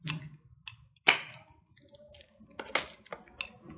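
Handling noise from a hair straightener's power cord being lifted and moved: about four sharp crackles and taps, the loudest about a second in, over soft rubbing.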